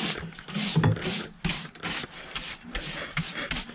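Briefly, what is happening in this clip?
Hand scraping and rubbing at the cast-iron flue outlet of a Rayburn cooker.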